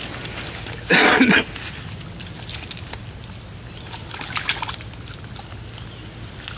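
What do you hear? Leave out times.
Cast net and fish being handled on grassy ground: faint rustling with a few small clicks and slaps.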